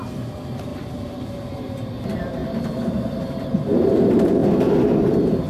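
Bombardier Incentro tram running on street track, heard from the driver's cab: a steady rolling and motor hum with a faint steady whine. About three and a half seconds in it gets clearly louder for a little under two seconds, then drops back.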